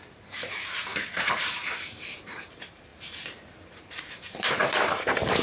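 Paper pages of a picture book rustling as they are handled and turned, with a louder rustle near the end as a page flips over.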